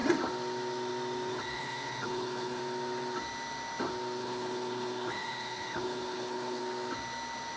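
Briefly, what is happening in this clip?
Renkforce RF100 3D printer printing PLA: its stepper motors whine in pitched tones that change with each head move, over a steady fan tone.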